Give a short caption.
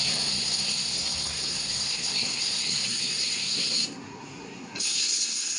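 Coil tattoo machine buzzing as it needles skin.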